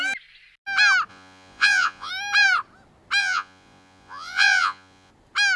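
Indian peafowl (peacock) calling: a series of loud, short, harsh honking calls, each rising then falling in pitch, repeated about eight times at uneven intervals.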